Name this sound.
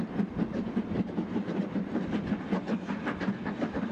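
steam locomotive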